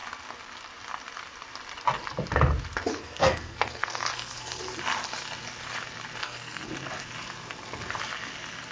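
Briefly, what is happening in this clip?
Fried potatoes and smoked pork chop sizzling in a stainless steel pan under freshly poured chipotle sauce, with a steady fine crackle. A wooden spoon stirs and scrapes through the mixture.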